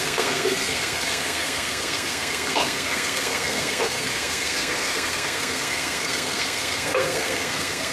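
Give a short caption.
Sliced onions, green chillies and spice paste sizzling steadily in hot oil in a karahi, with a few sharp pops from the oil.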